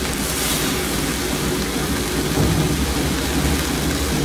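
Bacon and fat sizzling steadily on a hot ridged stovetop grill pan.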